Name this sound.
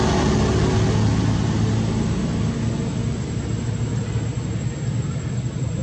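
vehicle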